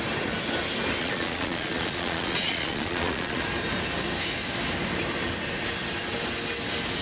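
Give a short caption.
A freight train of tank cars and covered hoppers rolls past at close range, a steady rumble and clatter of steel wheels on rail. Thin, high wheel squeals come and go over it.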